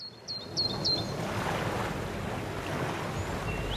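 Outdoor ambience of steady background noise, with a small bird calling four short, high chirps in quick succession about half a second in and one rising note near the end.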